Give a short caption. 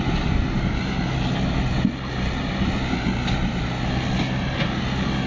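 Swaraj tractor's diesel engine working under load as it pulls a fully loaded sand trolley through mud.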